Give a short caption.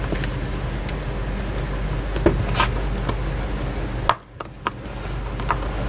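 A cardboard product box being handled and opened by hand: scattered clicks, taps and scraping of the flaps and packaging, over a steady low hum.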